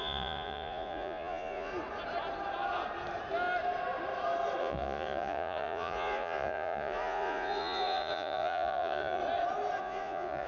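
Voices shouting in short calls in a large arena hall during a Greco-Roman wrestling bout, over thuds and slaps from the wrestlers hand-fighting on the mat, with one sharp thump about halfway through.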